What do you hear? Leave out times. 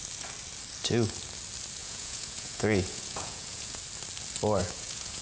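Pork sausage patties, scrambled eggs and a banana sizzling steadily on a hot electric griddle.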